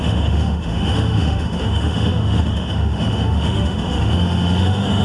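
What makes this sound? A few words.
truck engine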